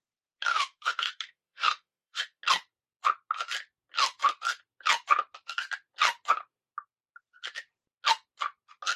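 Plastic pop tube being stretched and bent, its ribbed sections snapping open and shut in a rapid run of short crackling pops, with a brief lull about six and a half seconds in.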